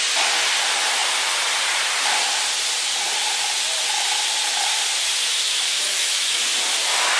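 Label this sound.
hiss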